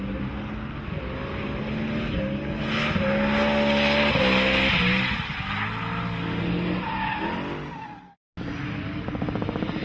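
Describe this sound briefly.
BMW E92 M3 drift car's supercharged V8 revving up and down through long drifts, with the tyres squealing and screeching as they spin.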